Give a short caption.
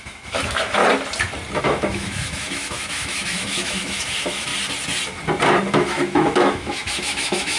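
Fine sandpaper on a hand sanding block rubbing back and forth over a resin-coated carbon-fibre mirror cover, levelling the cured resin coat under a sprayed guide coat. The strokes come irregularly.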